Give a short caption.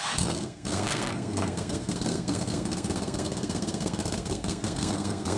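LS V8 engine in a Honda Accord starting through its new custom exhaust.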